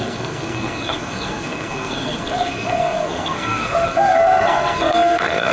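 Small birds chirping outdoors, with a rooster crowing louder in the second half. A single sharp click about five seconds in is the loudest sound.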